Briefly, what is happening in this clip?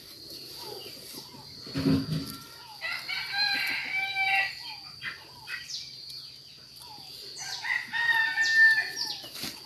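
A rooster crowing repeatedly, about five calls.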